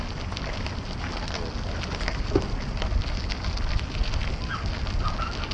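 Bicycle tyres crunching and crackling over gravel, with a low rumble of wind on the microphone.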